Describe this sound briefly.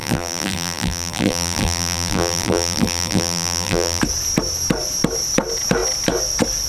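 Wooden pestle pounding garlic cloves and red chilies in a wooden mortar.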